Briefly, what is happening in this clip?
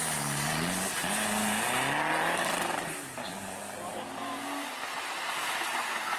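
Rally car engines revving hard and bouncing off the rev limiter as the cars slide and spin, first an Audi A4.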